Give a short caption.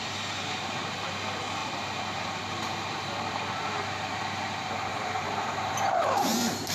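Espresso machine steam wand hissing steadily as it steams milk in a stainless steel pitcher, the milk swirling.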